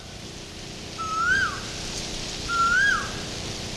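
A bird calling twice, about a second and a half apart. Each call is a short, faint whistle that rises and then drops.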